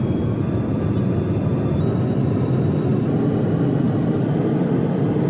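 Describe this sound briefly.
Steady cabin noise of a regional jet on approach to land with flaps extended: the rush of air and the jet engines, with a faint steady high whine over it.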